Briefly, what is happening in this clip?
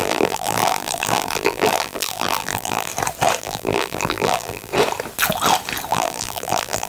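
Close-miked crunching and chewing of okra pods: a dense, continuous run of crisp bites and chews.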